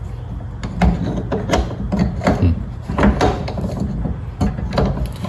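Irregular light metal clicks and knocks of an AXA quick-change tool post and its mounting hardware being handled, turned and adjusted on a mini lathe.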